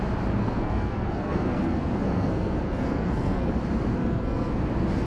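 A loud, steady rumbling noise with a hiss above it and no clear rhythm.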